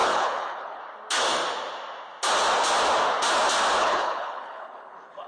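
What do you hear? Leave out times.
Handgun shots on a shooting range.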